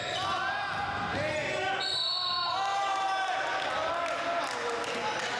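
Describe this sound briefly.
A basketball bouncing on a hardwood court during a game, with players' voices calling out, all echoing in a large sports hall.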